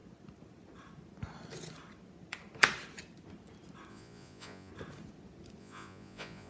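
Light clicks and taps of nail-stamping tools (metal stamping plate, scraper card and silicone stamper) being handled on a table, with a short scraping rasp just before two seconds in and one sharp click about three seconds in.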